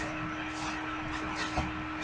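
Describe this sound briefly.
Scattered clicks and light rustling of cardboard and plastic packaging as a toy R/C car's transmitter is taken out of its box insert.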